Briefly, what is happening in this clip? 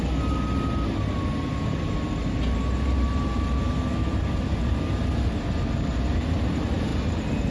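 Heavy diesel earthmoving machines running with a steady low rumble, a LiuGong 856H wheel loader and hydraulic excavators.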